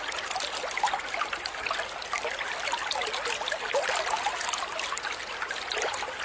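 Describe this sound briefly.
Running water, a steady trickling and splashing like a stream, with no breaks.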